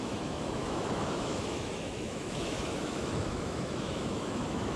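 Atlantic surf breaking and washing up the beach, a steady rushing.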